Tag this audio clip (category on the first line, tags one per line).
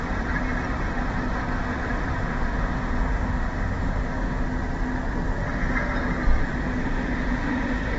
Soundscapes > Nature
data-to-sound
phenological-recording
alice-holt-forest
natural-soundscape
soundscape
weather-data
Dendrophone
sound-installation
artistic-intervention
nature
field-recording
modified-soundscape
raspberry-pi